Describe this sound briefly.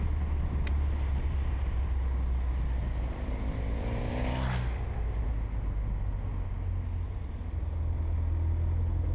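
Mini John Cooper Works driving on a winding road, heard from a bonnet-mounted camera: a steady low rumble of engine, tyres and wind buffeting the microphone.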